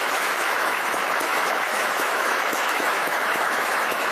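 Audience applauding: a steady clapping of many hands.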